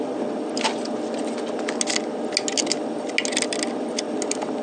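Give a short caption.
Scattered metallic clicks and clinks of a socket wrench on a long extension working the intake manifold bolts.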